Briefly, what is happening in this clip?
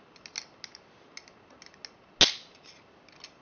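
Rigid Speedcuffs handcuffs and a bunch of keys being handled and unlocked: keys jangling and the steel cuffs clicking and rattling in short bursts.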